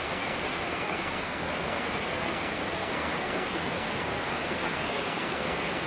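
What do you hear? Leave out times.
Small waterfall and stream rushing steadily over rock cascades, a constant full-toned water noise.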